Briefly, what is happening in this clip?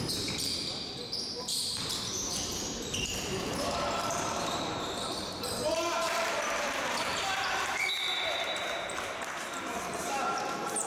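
Basketball game in a large, echoing gym: the ball dribbled and bouncing on the court floor, shoes squeaking, and players calling out to each other at times.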